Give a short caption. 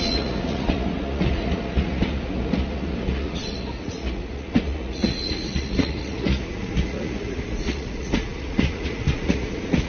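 Coaches of an express train rushing past at speed.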